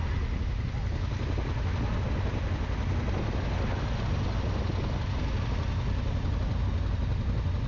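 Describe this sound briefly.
Motorcycle engine running at road speed under heavy wind noise on the microphone.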